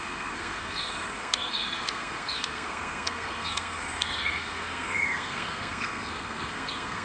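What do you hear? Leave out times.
Small birds chirping and singing over steady outdoor background noise.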